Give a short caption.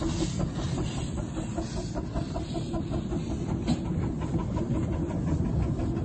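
10¼-inch gauge miniature steam locomotives hauling a passenger train past at close range: steam hissing and the train running along the track, growing louder as it draws near.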